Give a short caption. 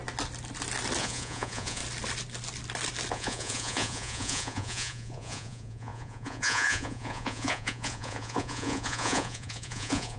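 Foil trading-card packs and their box packaging being torn open and crinkled by hand, in irregular short rips with pauses between.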